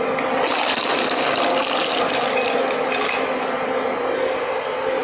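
Water being poured into a pressure cooker over soaked black chickpeas: a steady splashing trickle that gets louder about half a second in, then eases, and cuts off abruptly near the end. A faint steady hum runs underneath.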